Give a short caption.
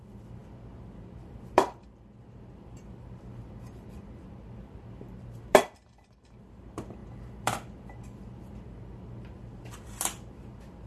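Irregular sharp taps and metallic clinks, about ten in all, some with a short ring, from hand tools and a feeler gauge against the aluminium case and end plates of a 6-71 Detroit Diesel blower while the rotor-to-case clearance is being set. A steady low hum runs underneath.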